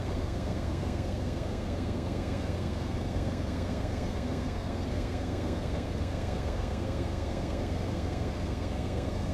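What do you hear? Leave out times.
Robinson R22 helicopter's piston engine and rotor running steadily in flight, heard inside the cabin: an even, unbroken noise with a strong low hum.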